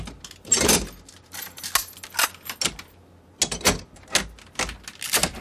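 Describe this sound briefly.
Several metal door locks on a cockpit door — slide bolts, a chain lock and latches — being fastened one after another by hand: a quick run of metallic clacks, slides and rattles.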